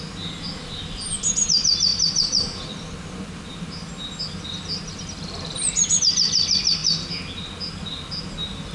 Genappe, Belgique - Rural landscape
Sound of a rural landcape from a quiet road on a sunday afternoon.